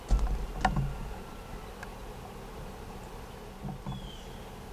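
Camera handling: a low rumble with a few knocks and clicks about half a second in as the camera is turned and settled. After that a steady background of buzzing insects, with a couple of short high chirps near the end.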